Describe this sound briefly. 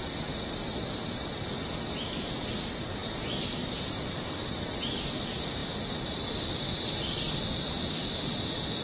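Tropical rainforest insect chorus: a steady shrill whine and a very high, rapidly pulsing trill.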